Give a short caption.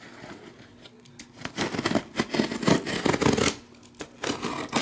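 Tape being slit and ripped off a sealed cardboard card case, with cardboard scraping as the case is opened and emptied: a run of irregular rips and scrapes with brief pauses between them.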